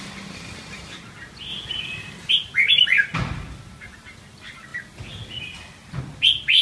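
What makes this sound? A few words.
bulbul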